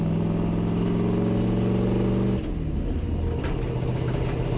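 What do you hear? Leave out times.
Cammed 351 Windsor V8 with forward-facing headers, heard loud from inside the cabin, pulling away through the gears of a manual gearbox.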